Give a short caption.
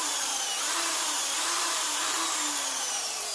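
Corded electric drill working into a hockey skate's plastic toe cap.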